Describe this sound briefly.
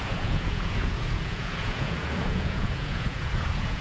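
Wind buffeting the microphone in a low, fluttering rumble, over small waves washing steadily onto the lake shore.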